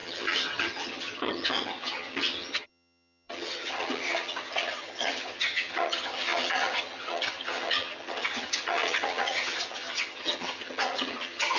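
Close-up eating: irregular chewing and mouth noises with many small clicks as rice and fish curry are eaten by hand. The sound drops out for a moment about two and a half seconds in.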